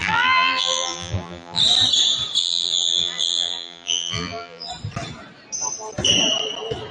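A basketball is dribbled repeatedly on a hardwood gym floor, its bounces echoing in the hall, with high squeaks of sneakers on the floor.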